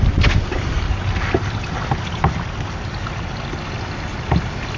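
Irregular clicks and knocks of hands handling an outboard's rubber fuel line and primer bulb, with the engine not running.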